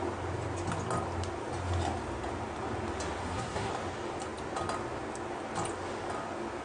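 Peeled potatoes being set one by one into a steel bowl of water: faint, irregular light clicks and taps as they knock the bowl and drop into the water.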